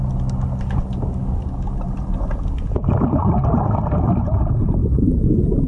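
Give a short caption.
Underwater, a diver breathing through a regulator.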